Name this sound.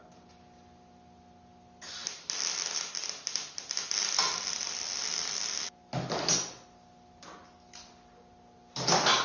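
MIG welder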